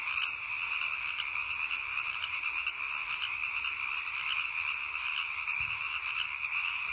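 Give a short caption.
Dense, steady chorus of many frogs calling, an unbroken mass of fast overlapping calls.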